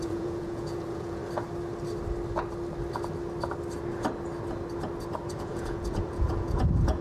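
A new Fram PH7575 spin-on oil filter being turned by hand onto its threaded mount: light scattered clicks and rubbing. A steady hum runs underneath.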